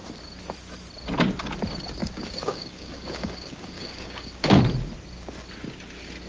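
Two thuds about three seconds apart, the second the louder, like a door shutting, over steady cricket chirping.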